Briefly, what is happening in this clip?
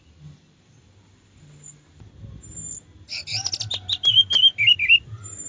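Orange-headed thrush (anis merah) singing.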